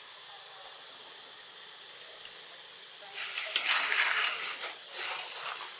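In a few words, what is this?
rustling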